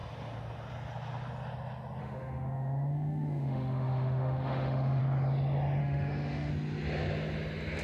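Twin-engine jet airliner's engines during the landing roll just after touchdown, a low drone that steps up in pitch about three seconds in as the engines spool up, typical of reverse thrust, peaking around five seconds and then easing off.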